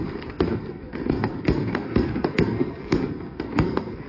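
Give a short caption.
Fireworks display going off nonstop.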